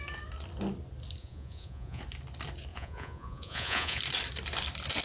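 A hand squeezing and mixing shredded boiled cabbage with gram-flour batter in a steel bowl: a quick, irregular wet crunching and crackling that starts about four seconds in, after a quieter stretch.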